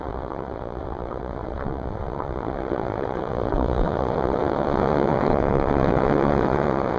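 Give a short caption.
Small surf waves washing up onto a sand beach, with water splashing right at the microphone.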